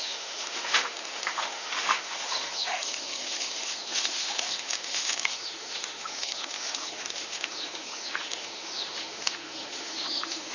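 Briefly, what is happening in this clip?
Chopsticks clicking and knocking as pieces of pig's feet are lifted into a clay pot of papaya broth.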